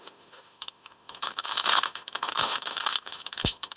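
Foil wrapper of a sealed trading-card pack crinkling and tearing as it is pulled open by hand. It starts about a second in, with several sharp crackles.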